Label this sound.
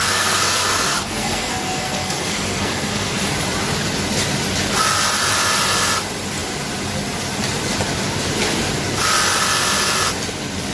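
sewing machine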